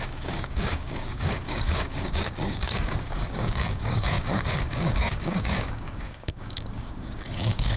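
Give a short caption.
A Silky folding hand saw with large teeth cutting through a small dead tree of soft wood, in quick, even back-and-forth strokes.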